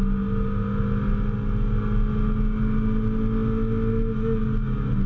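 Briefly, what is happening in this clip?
Mazda Miata's four-cylinder engine pulling hard under load, heard from inside the cabin over wind and road noise.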